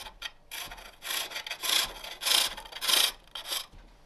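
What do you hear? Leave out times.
Turning tool cutting a spinning jacaranda plate blank on a spring-pole lathe.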